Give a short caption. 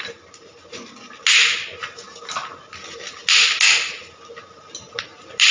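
Kitchen knife chopping through red radishes onto a plastic cutting board.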